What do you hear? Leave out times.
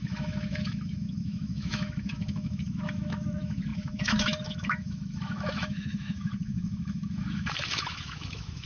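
Shallow muddy water trickling and splashing as a fishing net is hauled and gathered out of it, with scattered short splashes and slaps over a steady low rumble.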